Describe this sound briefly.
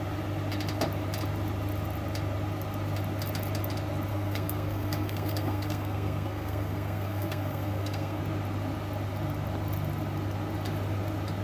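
Steady low hum with scattered small clicks and ticks of metal tweezers picking small bones out of a dried herring fillet.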